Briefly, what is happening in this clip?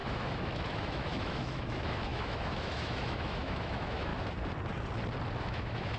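Heavy wind buffeting on the camera microphone at highway speed, over the low steady drone of a Yamaha VMAX 1700's V4 engine cruising. The recording is poor, the wind noise swamping much of the engine sound.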